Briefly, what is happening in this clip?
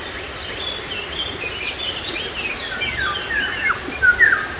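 Small birds chirping on and off.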